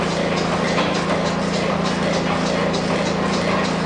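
Stationary steam engine running steadily, its large flywheel turning: a constant low hum under a light, even, rhythmic clatter of the moving parts.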